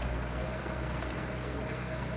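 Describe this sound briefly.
Diesel engine of a Doosan DH60-7 midi excavator running steadily at a constant pitch, with no revving.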